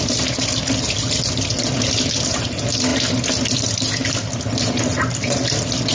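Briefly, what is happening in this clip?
Kitchen tap running steadily into a stainless steel sink while soapy hands are rubbed and rinsed under the stream, water splashing off the hands.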